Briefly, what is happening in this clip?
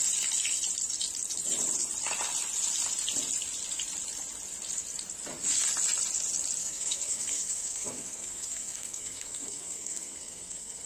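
Whole peeled potatoes deep-frying in hot oil in a wok: a steady, loud sizzle that steps up several times as more potatoes are dropped in, with scattered crackles and spatters.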